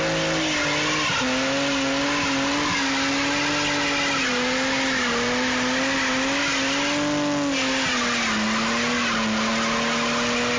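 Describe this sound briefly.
A BMW 325's straight-six engine held at high revs through a burnout, the revs wavering a little, over the loud hiss and squeal of spinning rear tyres.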